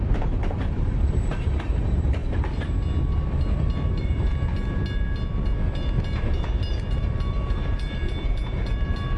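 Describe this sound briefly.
Freight train's boxcars and flatcars rolling past at close range: a steady rumble with dense wheel clicks.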